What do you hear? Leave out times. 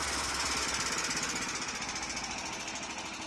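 Heavy engine-driven machinery running steadily at the sulfur transloading site, with a fast, even rattle and a strong hiss.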